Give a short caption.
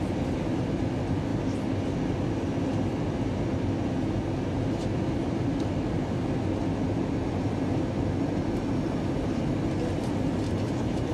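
Steady cabin noise inside an Airbus A320 descending on approach: an even rush of airflow and engine rumble, unchanging throughout and heaviest in the low range.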